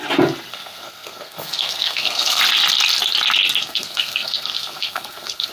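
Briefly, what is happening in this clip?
Syabali dough pockets deep-frying in hot oil in a wok, the oil sizzling in three swells.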